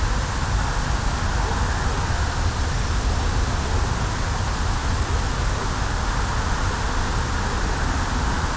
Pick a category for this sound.
Soundscapes > Nature